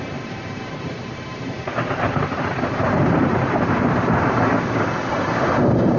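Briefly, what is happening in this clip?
Thunderstorm: repeated rolling thunder rumbling over rain, swelling and fading several times.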